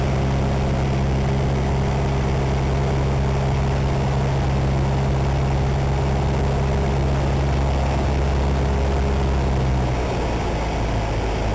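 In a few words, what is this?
aircraft engine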